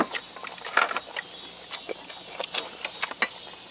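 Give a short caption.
Eating at a shared table: scattered light clicks and clinks of chopsticks and tongs against bowls and dishes.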